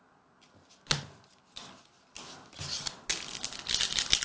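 A sealed trading-card pack being torn open, its wrapper crinkling, starting about two and a half seconds in after a couple of light taps of cards.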